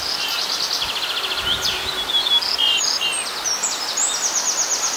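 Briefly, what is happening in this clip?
Small birds chirping, a run of short high calls and rapid buzzy trills that repeat throughout, over a steady background hiss.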